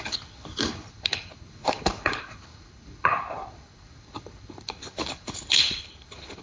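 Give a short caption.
Hands working sticky slime in a plastic bowl: dense spells of crackling and popping clicks, with short quiet pauses between them.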